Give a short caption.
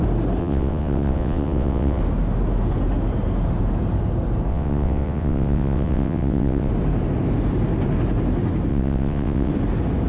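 Freight train of autorack cars rolling past close by: a steady, loud rumble of wheels on the rails.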